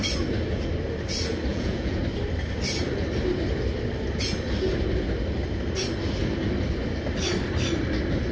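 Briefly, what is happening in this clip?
Freight train's loaded container flat wagons rolling past close by: a steady rumble of wheels on rail.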